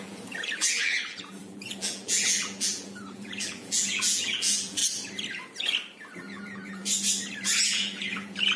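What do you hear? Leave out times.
Budgerigars chattering: a near-continuous run of short, high squawks and chirps.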